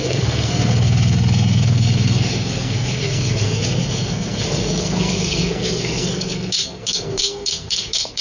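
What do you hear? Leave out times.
Cooking oil heating in a steel wok, a small piece of food in it sizzling with a steady hiss.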